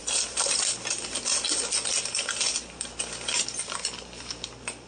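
Paper store receipts rustling and crinkling as they are handled and shuffled, in quick irregular crackles that die away near the end.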